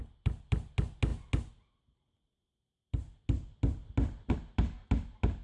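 Hammer driving nails into cedar siding: a quick run of about six blows, a pause of about a second and a half, then about ten more, at roughly three to four blows a second.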